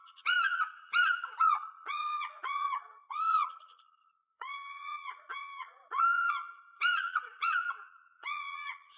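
African fish eagle calling: a string of short, ringing, yelping notes, given in two bouts with a brief pause about three and a half seconds in.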